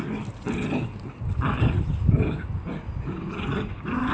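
Small dogs play-fighting, growling in a series of short bursts, about six in four and a half seconds.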